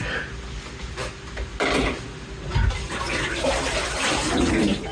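Kitchen sink tap running water, with a sharp knock right at the start and another about two seconds in as things are handled at the sink.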